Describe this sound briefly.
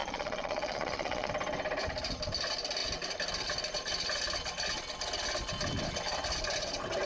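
Excavator-mounted hydraulic vibratory pile driver running as it vibrates a concrete pile down into the ground, over the excavator's diesel engine: a loud, steady mechanical drone with a fast vibrating rattle.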